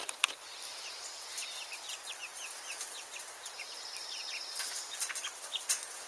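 Young chickens cheeping softly: a scatter of short, falling chirps.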